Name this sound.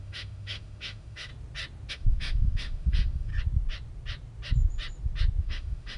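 partridge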